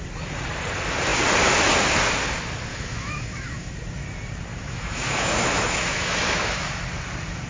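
Small waves washing up onto a sandy beach, the surf swelling twice, about one and a half and five and a half seconds in.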